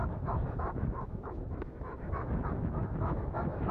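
A dog panting quickly and steadily, about four breaths a second, close to the microphone, over a low rumble.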